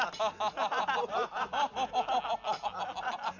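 Several men laughing loudly together, in quick repeated bursts of laughter that overlap one another.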